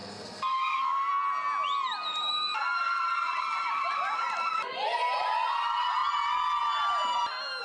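Several women screaming and shrieking at once, loud and high-pitched. The screaming starts abruptly about half a second in, after a moment of crowd noise, with pitches sliding down and a fresh burst of screams about four and a half seconds in.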